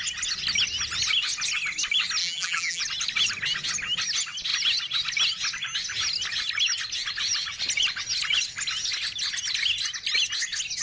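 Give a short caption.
Bird-lure (suara pikat) recording: many small songbirds chirping and calling at once in a dense, unbroken chorus of short, high overlapping notes. Mixes of this kind are played to draw wild birds in for trapping.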